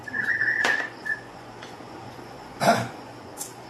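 A person coughing once, a short loud cough about three seconds in.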